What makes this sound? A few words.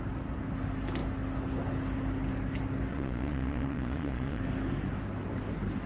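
ambient rumble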